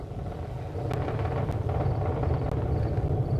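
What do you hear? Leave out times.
Falcon 9 first stage's nine Merlin engines heard from the ground during ascent.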